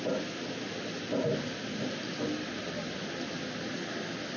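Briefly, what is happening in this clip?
Scissors cutting a snake plant's thick leaves: a few short snips and clicks, scattered and irregular, over a steady low background hum.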